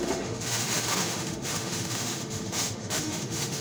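Supermarket background noise: a steady even hiss, with two short clicks about a third of a second and a second in.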